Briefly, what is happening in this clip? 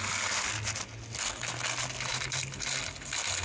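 Dry cat food rattling as it is shaken out of a plastic bottle onto gravel, in two long bursts.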